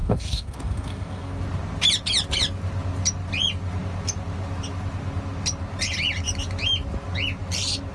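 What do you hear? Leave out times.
Fischer's lovebirds chattering.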